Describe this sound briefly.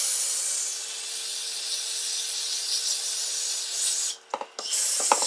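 Aerosol brake cleaner hissing out through its straw onto an electrical connector to wash oil off it: two short bursts.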